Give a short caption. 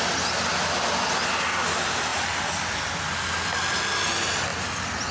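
ZCU-30 diesel-electric locomotive approaching with a coal train, its engine giving a steady low drone under the rumble of the train.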